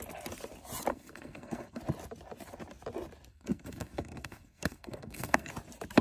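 A corrugated plastic secondary-air hose and its clip connector being pulled and wrestled off an engine airbox by hand. Irregular plastic clicks, knocks and rubbing, with a sharp knock near the start and another near the end.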